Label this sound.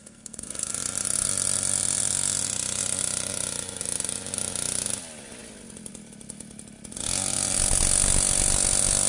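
dirt bike engine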